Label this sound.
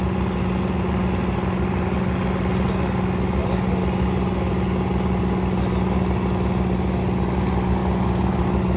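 boat engine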